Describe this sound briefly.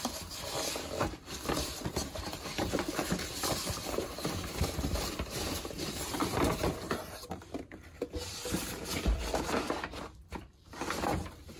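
Paper and cardboard rustling and scraping as a cardboard gift box is pulled out of a paper shopping bag and handled.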